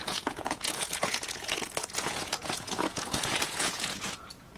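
Plastic wrapping crinkling and tearing as a blaster box of trading cards is unwrapped and handled, in a dense run of crackles that dies down just before the end.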